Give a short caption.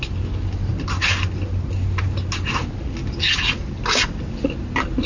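A person chewing and eating food close to the microphone, with faint, irregular crunches and clicks.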